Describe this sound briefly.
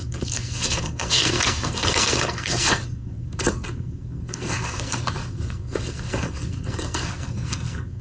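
Paper banknotes rustling and crinkling as stacks of dollar bills are handled and riffled by hand, coming and going irregularly with short quieter gaps.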